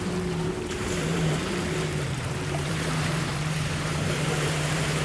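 Steady drone of a distant motorboat engine out on the lake, its pitch shifting slightly, over the wash of lake waves on the rocky shore.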